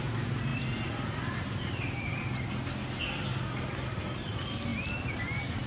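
Short, high chirping animal calls scattered over steady low outdoor background noise, with a brief sharp knock near the end.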